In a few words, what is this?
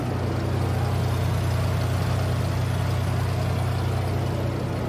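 car engine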